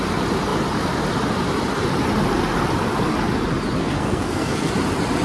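Fast-flowing mountain river rushing over rocks in white-water rapids, a steady, even sound of water close by.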